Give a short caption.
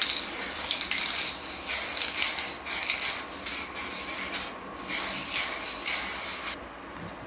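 Aerosol spray paint can spraying white paint in many short hissing bursts, with a faint thin whistle from the nozzle.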